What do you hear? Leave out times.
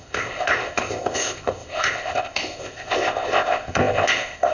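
A spoon stirring and scraping risotto rice in a small pan, with irregular clicks and scrapes against the pan as the rice toasts with onions, garlic and butter.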